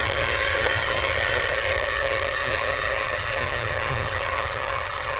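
Small electric motor of a toy robot money box drawing a banknote in through its slot, running with a steady, slightly wavering whine that starts a moment in.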